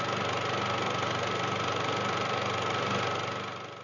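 A steady mechanical running noise with a low hum, like a motor or engine, starting abruptly and fading out near the end.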